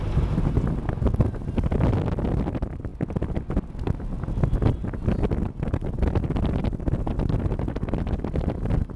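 A vehicle driving along a snow-covered road, heard from inside: a loud, uneven low rumble from the tyres and engine, with rough buffeting on the microphone.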